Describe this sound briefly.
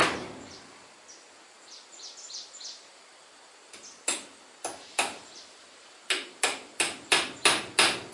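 Hammer driving nails into wooden cladding boards: scattered light taps.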